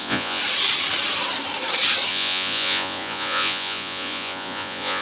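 Chana dal (split chickpeas) sizzling as it fries in hot oil in a pot while being stirred with a silicone spatula: a steady sizzle that swells a little with each stir.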